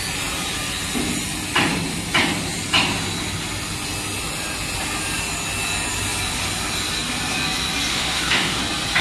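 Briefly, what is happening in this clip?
Shipyard work noise on a steel hull.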